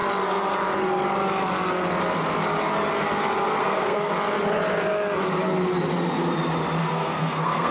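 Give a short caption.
Several four-cylinder pro-stock race cars running laps, their engines overlapping and rising and falling in pitch as they accelerate, lift and pass.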